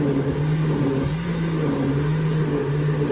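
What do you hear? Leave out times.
Countertop blender motor running steadily, blending softened dog food with water and milk into a thick mush.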